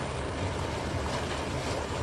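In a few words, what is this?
slurry pipe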